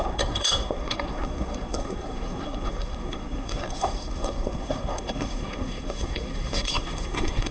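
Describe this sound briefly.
Close-miked eating sounds: spicy Korean instant noodles being slurped and chewed, with a continual run of wet mouth sounds and a few sharper clicks.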